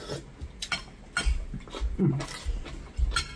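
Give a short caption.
Cutlery and crockery clinking at a meal: a spoon tapping plates and bowls in a few scattered sharp clinks, with some light knocks.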